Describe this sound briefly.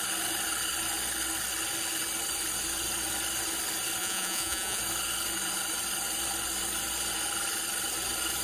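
Handheld electric core drill running steadily under load, its diamond core bit grinding dry into granite, with a compressed-air blow gun hissing at the cut to clear the dust.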